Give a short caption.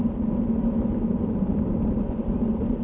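Steady wind rush and low rumble over the microphone of a camera riding on a racing bicycle at speed.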